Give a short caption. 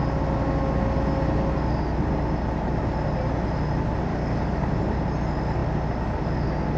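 John Deere 9500 combine's diesel engine and machinery running steadily as a deep, even drone.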